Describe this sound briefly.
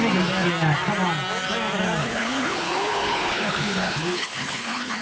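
Small two-stroke gasoline engines of fifth-scale RC race trucks, several at once, revving up and easing off over and over as the trucks take jumps and corners on the dirt track.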